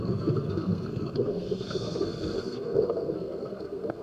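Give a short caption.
Scuba diver breathing through a regulator underwater: short hissing inhalations alternate with long bubbling exhalations, about three breaths.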